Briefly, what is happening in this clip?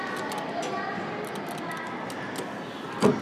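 Dover hydraulic passenger elevator arriving.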